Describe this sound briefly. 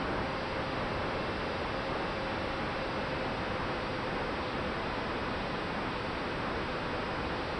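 Steady rush of wind over the onboard camera of an Eachine Micro Skysurfer RC plane in flight, with a faint steady motor whine beneath it.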